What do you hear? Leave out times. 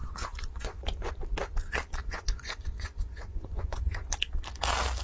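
Close-miked biting, crunching and chewing of crispy Chinese fried dough sticks (youtiao): many sharp crackly crunches, with a few louder bites along the way.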